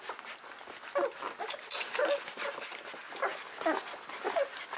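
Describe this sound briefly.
Newborn puppies suckling from their mother: many faint, short squeaks and whimpers mixed with small wet clicks.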